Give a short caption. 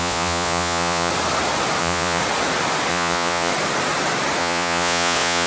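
Waterfall on a rocky river.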